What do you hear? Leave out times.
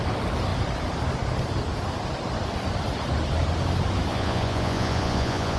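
Wind rushing over a phone's microphone: a steady hiss with an uneven low rumble.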